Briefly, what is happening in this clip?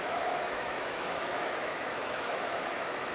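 Handheld hair dryer blowing steadily, drying a freshly brushed coat of paint or varnish.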